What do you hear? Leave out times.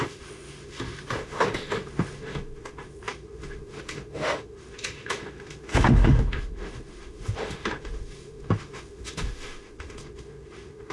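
Scattered knocks, clicks and thunks of a computer monitor and its cables being handled and set back up on a wooden desk.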